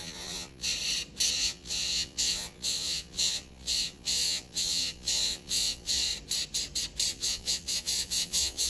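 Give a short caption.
Felt-tip marker scribbling back and forth on drawing paper to fill in a colour.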